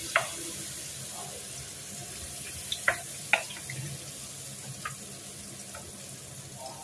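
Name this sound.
frying oil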